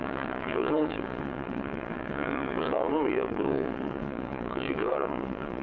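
Indistinct, muffled speech in short phrases, about one, three and five seconds in, over a steady noise bed with a low hum, typical of an old low-fidelity interview recording.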